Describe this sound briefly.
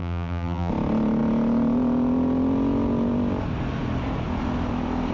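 KTM motorcycle engine running under way, its revs rising and falling repeatedly as the throttle opens and closes, with a few short drops in level along the way.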